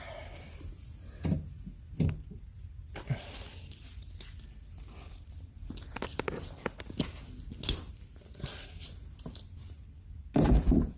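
Handling noise: scattered clicks, rustles and knocks, with a pair of heavy bumps, the loudest sound, about a second before the end.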